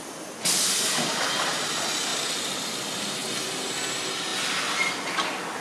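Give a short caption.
Factory machinery running, with two sharp clicks.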